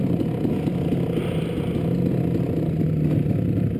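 2001 KTM 380 MXC two-stroke single-cylinder dirt-bike engine running steadily at low revs, its pitch holding nearly even.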